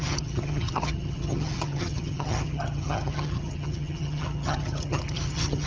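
Puppy making small faint sounds while being petted, over a steady low hum, with a sharp click about a second in.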